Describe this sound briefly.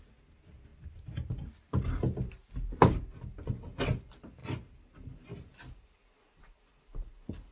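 Inch-and-a-half PVC pipe and fittings being pushed and dry-fitted against the inside wall of an OSB whelping box: irregular knocks, clunks and rubbing of plastic on wood.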